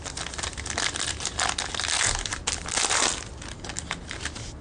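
Plastic wrapper of a trading card pack crinkling and tearing as it is pulled open by hand, in irregular crackling bursts that are loudest about two and three seconds in and die away near the end.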